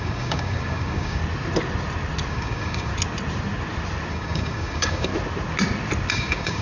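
Metal flow-meter parts being handled, then a few sharp metallic clicks and clinks about four and a half to six and a half seconds in as the float assembly is slid into the metal core tube.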